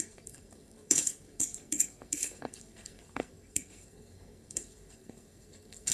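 Fork and chopsticks clicking and scraping against plates, with chewing and slurping of noodles, as irregular short ticks. A louder rustling noise starts just before the end.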